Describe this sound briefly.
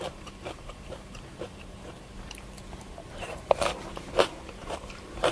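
Close-miked eating sounds: steady chewing punctuated by loud crunchy bites.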